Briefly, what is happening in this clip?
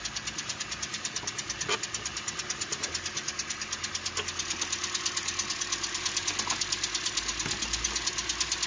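Toyota Corolla 2.0 four-cylinder engine running with a rapid, even knock, which the owner takes for a worn connecting rod bearing.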